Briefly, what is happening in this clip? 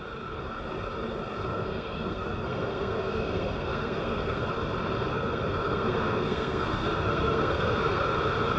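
Vehicle driving on a wet road: steady tyre and road noise with a running hum.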